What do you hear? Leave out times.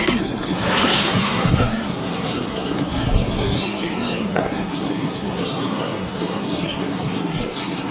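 Outdoor ambience of small birds chirping and calling over a steady hiss.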